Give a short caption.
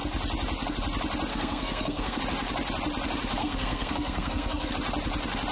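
Engine of a mobile circular sawmill running steadily while its circular saw blade rips a plank of old coconut wood.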